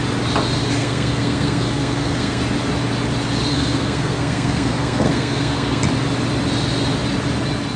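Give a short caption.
Steady low mechanical hum of commercial kitchen machinery.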